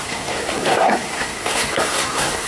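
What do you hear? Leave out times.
Irregular light taps and knocks of suede stiletto pumps being handled and set down.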